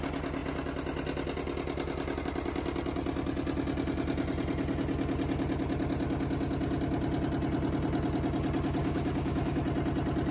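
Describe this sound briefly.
Yanmar YM1300D compact tractor's two-cylinder diesel engine running steadily at a constant speed.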